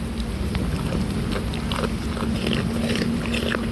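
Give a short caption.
Goats biting and chewing fresh broad bean (fava) pods: a steady run of small crunching clicks.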